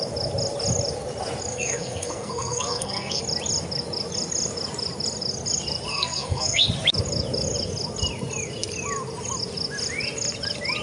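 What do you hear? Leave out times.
Outdoor tree-canopy ambience of insects.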